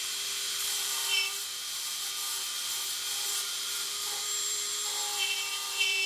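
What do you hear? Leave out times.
Dremel rotary tool running at high speed with a steady whine, its small bit grinding holes through insulation foam board. A few short, louder grinding moments come when the bit bites into the foam.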